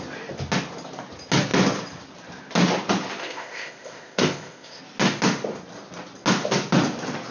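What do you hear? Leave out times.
Boxing gloves punching a hanging heavy bag.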